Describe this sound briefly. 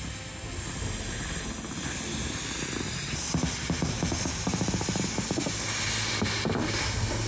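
Inflated rubber balloons being handled and pressed by hand.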